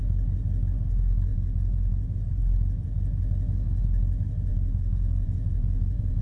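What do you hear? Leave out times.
Exhaust of a 1979 Chevy's engine running steadily through Flowmaster 50 Series mufflers, a deep, even rumble with no revving.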